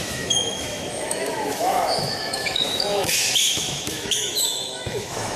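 Basketball dribbling on a hardwood gym floor, with sneakers squeaking in short, high chirps as the players move, in a large echoing gym.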